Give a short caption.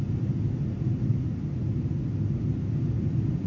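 Steady low rumble of a Boeing 787-9's engines and rushing air heard inside the passenger cabin, climbing after takeoff.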